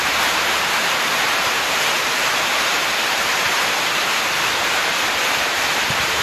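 Steady hiss of rain falling, with a few low gusts of wind buffeting the microphone near the end.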